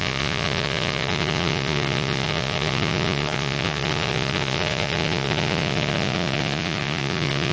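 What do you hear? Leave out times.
Lamborghini Murciélago LP670-4 SV's V12 engine idling steadily.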